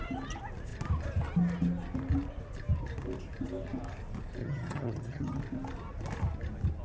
Brighton Beach - Basketball and African Percussion
African percussion and basketball, summer on Brighton seafront.
8 June 2008, 15:00